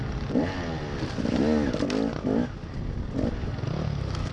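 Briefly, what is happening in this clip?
Dirt bike engine running, its revs climbing and dropping again and again as the throttle is worked on a rough sandy trail.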